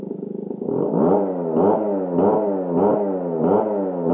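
A chainsaw idling, then from about a second in its throttle is blipped six times, about one rev every 0.6 s, each jumping up in pitch and sliding back down.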